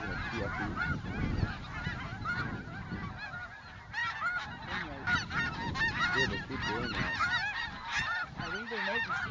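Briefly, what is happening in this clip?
A large flock of snow geese calling overhead: a constant din of many overlapping honks, with a low rumble underneath.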